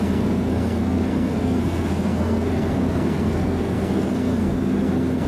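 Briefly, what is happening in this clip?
Harbour ferry's engine running steadily at cruising speed, a constant low drone, with the rushing wash of its wake churning alongside the hull.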